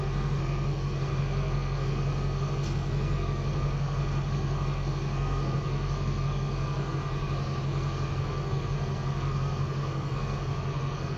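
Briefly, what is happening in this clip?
Audi A8 D3's 4.4-litre V8 petrol engine idling steadily at the stock twin tailpipes on a cold engine, a deep, even exhaust note. It eases slightly quieter over the stretch, with no revving.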